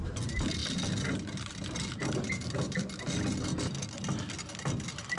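Fishing line being wound in by hand on a hand-cranked deck-mounted drum reel, with scattered light clicks and knocks from the reel over a steady low rumble.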